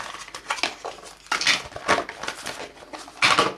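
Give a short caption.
White cardboard phone packaging being handled: the inner tray lifted out and a small accessory box taken from it.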